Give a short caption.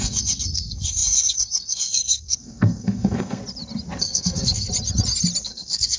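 Common myna nestlings begging: rapid, high-pitched squeaky calls repeated in quick runs, the chicks calling to be fed. Low rustling and a few knocks of movement in the wooden nest box sit underneath.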